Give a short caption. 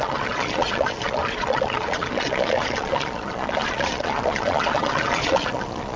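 Water pouring and splashing into a submarine escape trunk as it is flooded to equalise pressure with the sea outside.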